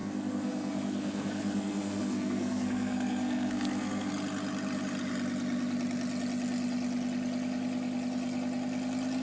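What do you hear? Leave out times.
Audi R8's V10 engine idling steadily as the car crawls along.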